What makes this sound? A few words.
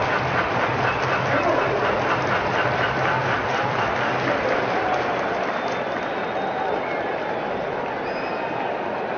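crowd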